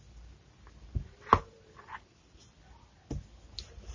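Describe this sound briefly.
A metal ladle clinks against the mixing bowls as more flour is added.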